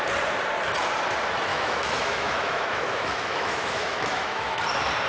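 A basketball thudding once on a hardwood gym floor, about half a second in, over a steady, noisy echo of the gym.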